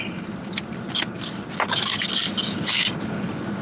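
Rustling and scraping from handling takeout food and its packaging, in several short bursts through the middle, with one sharp click just under two seconds in.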